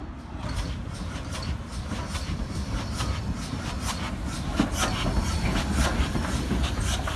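GWR 4575-class small prairie tank locomotive rolling slowly past, its wheels clicking over the rail joints under a low rumble. It grows louder as it nears, with the clicks coming thicker about halfway through.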